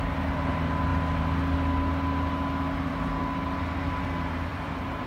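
Steady low mechanical hum made of several held pitches, with a faint thin high whine and a light hiss above it.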